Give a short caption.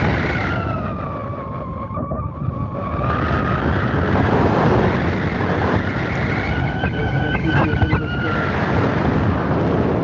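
Heavy wind rushing over a phone microphone in flight, with a whistling tone that slowly rises and falls in pitch.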